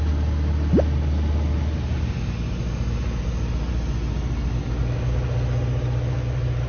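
Single-engine light aircraft's engine and propeller drone, heard inside the cabin in flight: a loud, steady low hum whose pitch shifts twice. A short rising chirp about half a second in.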